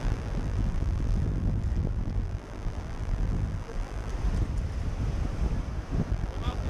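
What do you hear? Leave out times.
Sea surf washing and breaking against shoreline rocks, with strong wind buffeting the microphone throughout.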